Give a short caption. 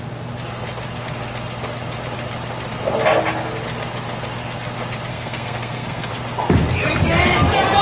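Bowling shot at a tournament final. A steady low hum comes first.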